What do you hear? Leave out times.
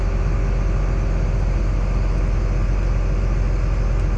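John Deere excavator's diesel engine running steadily, heard from inside the open cab.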